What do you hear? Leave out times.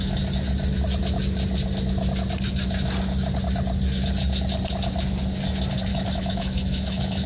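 Frogs calling in chorus: repeated trains of rapid pulsed croaks, with a higher fast pulsing chirr above them.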